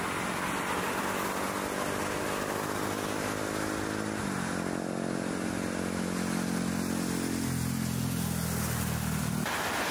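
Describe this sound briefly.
Jet airliner engines at high power on the runway, their whine falling in pitch.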